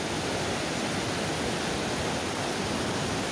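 Flooded, muddy river rushing fast over rocks: a steady, loud rush of turbulent water, the river swollen and running dangerously high from storm rain.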